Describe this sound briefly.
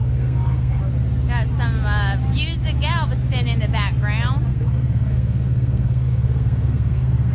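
Outboard engines of a motorboat running at steady speed: a constant low drone, with the rush of wind and water over it.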